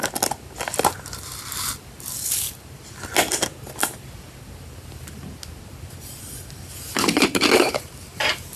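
Hard plastic clicks and taps from handling a plastic crown-shaped trinket box and its clasp, with two sharp clicks, the loudest sounds, at about three and three and a half seconds in. About seven seconds in comes a short burst of clattering as a plastic container is tipped over the tray, and a soft hiss near the end.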